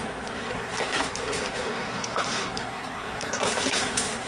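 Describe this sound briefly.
Packaging crinkling as items are rummaged out of a storage tote: a few light clicks and taps.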